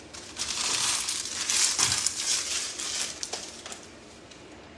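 Foil wrapper of a basketball trading-card pack crinkling as it is handled, for about three seconds, then it stops.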